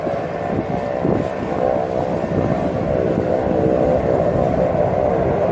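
Consolidated PBY Catalina flying boat's two Pratt & Whitney R-1830 Twin Wasp radial engines at takeoff power during its run across the water. It is a steady, many-toned propeller drone that grows slightly louder.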